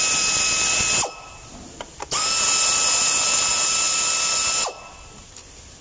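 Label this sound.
air blow gun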